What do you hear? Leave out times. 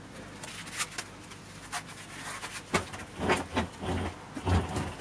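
Light workbench handling noises.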